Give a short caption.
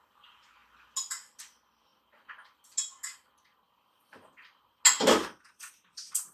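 Kittens pawing and clawing at a wooden-framed frosted-glass sliding door: scattered light clicks and rattles.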